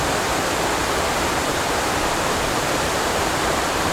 Garrison, NY, USA - 5 feet away from a waterfall
Natural white noise. 5 feet away from a waterfall.